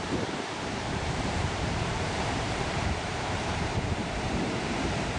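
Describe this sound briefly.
Floodwater rushing through the open spillway gates of the Pensacola Dam and churning downstream as white-water rapids: a dense, steady rush, with wind buffeting the microphone.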